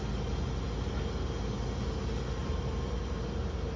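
Steady drone of a 2008 Scania N230UD Omnicity double-decker bus under way, heard from the upper deck: its five-cylinder diesel engine running evenly under a wash of road and body noise.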